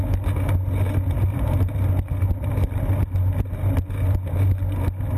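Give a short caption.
Riding noise of a bicycle picked up by a seat-post-mounted GoPro Hero 2: a loud, steady low rumble from the tyres rolling and the frame vibrating, with many small knocks and rattles as it rides over the pavement.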